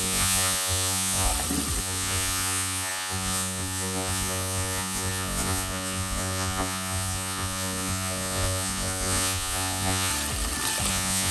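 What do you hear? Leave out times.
Cabbage, carrot and canned tuna sizzling as they are stir-fried in a frying pan, the hiss jumping up as the glass lid is lifted. A spatula scrapes and taps against the pan now and then.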